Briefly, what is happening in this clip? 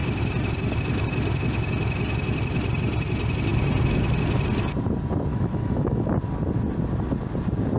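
Brush Type 2 (Class 31) diesel locomotive D5627 idling with a steady low rumble and a thin whine.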